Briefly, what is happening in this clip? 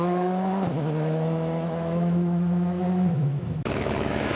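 Rally car engines at full throttle on a stage, revving up through the gears with the pitch stepping down at each shift.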